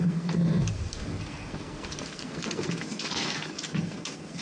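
Scattered light clicks, taps and rustling of hands and a tool working on the floor of a boat, while a low hum cuts off about a second in.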